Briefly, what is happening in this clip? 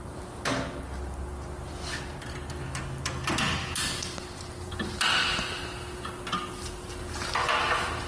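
Irregular metal knocks, clunks and clatters from handling a Graco T1 drum transfer pump as it is unstrapped and lifted out of a steel drum, with a strap being pulled free.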